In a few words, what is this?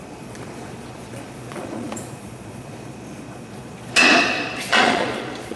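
compressed air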